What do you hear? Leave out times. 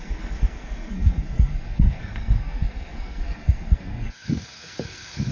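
Camp cooking sounds in several short cuts.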